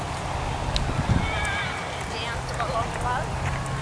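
Hooves of a horse trotting on a grass arena, heard as soft thuds, with distant voices in the background.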